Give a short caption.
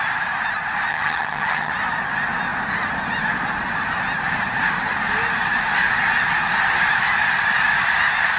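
A large flock of snow geese taking off, a dense mass of honking calls from hundreds of birds blending into one continuous din.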